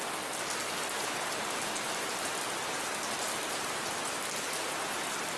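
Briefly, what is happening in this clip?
Light rain falling steadily: an even hiss of rain with many fine drop ticks through it.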